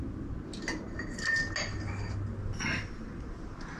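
A few light clinks and taps of small hard objects being handled, the strongest about one and a half seconds in, two of them ringing briefly.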